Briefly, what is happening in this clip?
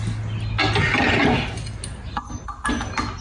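Irregular metal clinks and clicks as diamond tooling plates are fitted and locked onto the grinding heads of an HTC 800 concrete floor grinder, over a faint steady low hum.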